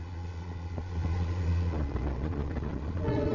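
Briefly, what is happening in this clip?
EMD GT46PAC (WDP4) diesel-electric locomotive's air horn, heard from inside the cab over the steady rumble of the engine and wheels.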